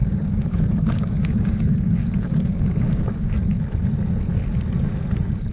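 Mountain bike riding fast over dirt singletrack, heard through the on-board camera: a steady low rumble of wind on the microphone and tyres on the trail, with scattered clicks and rattles from the bike jolting over the ground.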